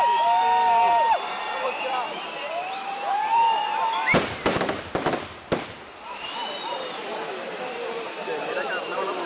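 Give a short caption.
Festival fireworks structure burning with a continuous fizzing crackle of sparks, under loud crowd shouting and cheering.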